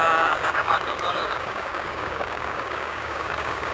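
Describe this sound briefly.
Car driving at steady speed: continuous road and engine noise.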